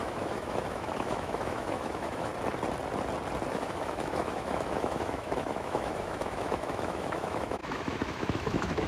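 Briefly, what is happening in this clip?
Steady rain falling on a tent's fabric, heard from inside the tent.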